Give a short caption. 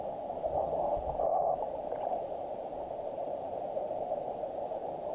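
Muffled, steady rush of stream water picked up by a Garmin VIRB XE action camera held underwater, with a few soft knocks.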